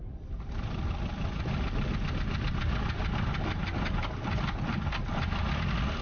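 Car engine running on pistons fitted without rings, with a rapid clattering knock over the engine note. The knocking is a sign of the unhealthy noise of too-tight ringless pistons being pinched in the bores.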